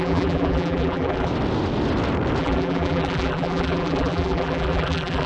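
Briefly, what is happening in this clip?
Steady, loud wind buffeting on a GoPro's microphone from riding an electric fat-tyre bike at about 28 mph.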